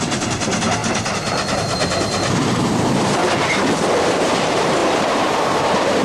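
Southern Pacific Daylight 4-8-4 steam locomotive running at speed. A quick, even rhythmic beat comes first, and then, about two seconds in, a louder steady rush as the locomotive and its train pass close by.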